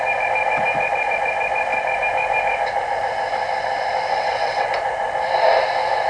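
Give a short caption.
Steady mid-pitched hum from a model railway layout with a model diesel unit standing at the platform.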